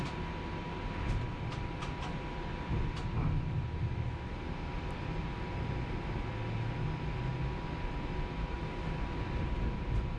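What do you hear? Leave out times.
Toronto streetcar running on its rails, heard from inside the car: a steady low rumble with a constant high hum and scattered small clicks and rattles.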